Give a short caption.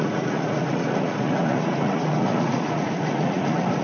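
South Bend engine lathe running steadily, its lead screw turning to drive the carriage along at a 2 threads-per-inch feed.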